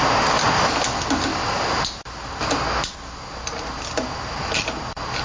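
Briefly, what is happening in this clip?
Light clicks and metallic clinks of a plastic flywheel cover being fitted onto a Briggs & Stratton Vanguard V-twin engine and its centre screw driven in with a hand tool.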